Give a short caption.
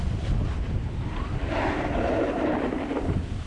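Wind buffeting the microphone during a fast descent of a ski slope.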